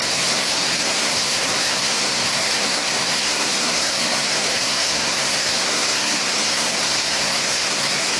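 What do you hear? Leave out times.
Multi-tiered waterfall pouring over rock ledges into a pool: a loud, steady rush of falling water.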